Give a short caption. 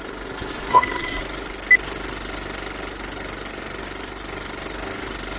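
Old film projector clattering steadily.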